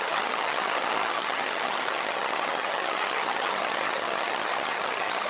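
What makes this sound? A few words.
river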